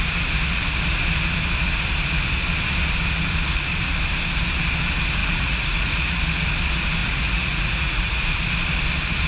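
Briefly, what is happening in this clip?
Light aircraft's engine and propeller running steadily in flight: a constant low drone with a steady high whine over it, unchanging throughout.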